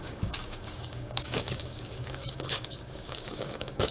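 Trading cards and torn foil pack wrappers being handled, with scattered soft crinkles and clicks.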